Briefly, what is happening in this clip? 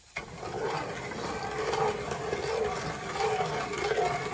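Wooden spoon stirring a thin mixture of sugar, cornstarch and water in a saucepan.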